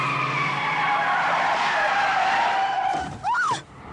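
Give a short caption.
Car tyres squealing in a long, wavering screech over a running engine as a vehicle pulls away hard, from a film soundtrack.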